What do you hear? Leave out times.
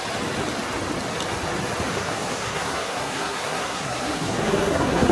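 Hurricane wind and heavy rain.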